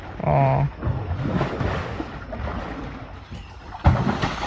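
Elephant moving down through brush to a muddy river: rustling and water noise, with a heavy thud about three and a half seconds in.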